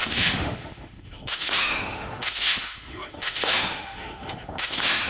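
Suppressed battle rifle fired in single shots, about six roughly a second apart, some followed by a short metallic ring.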